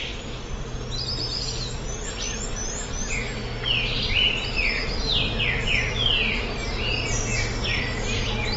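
Several forest birds calling and singing at once: many short, falling whistled notes and brief trills, overlapping throughout, over a faint steady low hum.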